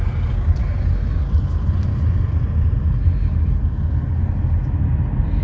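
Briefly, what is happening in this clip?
Heavy trucks running.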